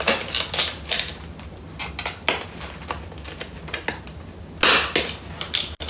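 Clear plastic lash trays being handled, giving a series of sharp plastic clicks and crackles, with one loud snap about four and a half seconds in.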